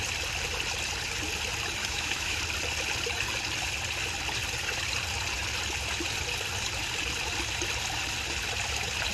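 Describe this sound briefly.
Small garden waterfall spilling from a stone ledge into a rock-edged pond: a steady trickle and splash of falling water.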